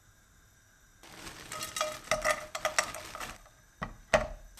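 Frozen mushrooms and spinach clattering and sizzling in a frying pan for about two seconds, followed by two sharp knocks on the pan about four seconds in, and a steady sizzle starting near the end.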